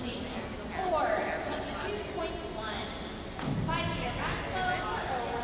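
Indistinct voices calling out and chattering across an indoor pool hall, with a single low thump about four seconds in.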